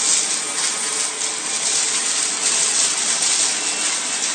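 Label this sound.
vacuum cleaner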